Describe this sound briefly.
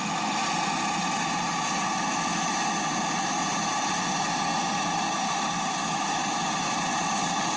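Model paddle steamer's small steam plant running steadily with a continuous loud hiss that does not change.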